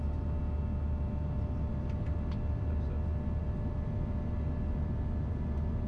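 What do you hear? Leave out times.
Steady flight-deck noise of an Airbus A320 in its climb after takeoff: a constant low rumble of engines and airflow with a faint steady hum on top.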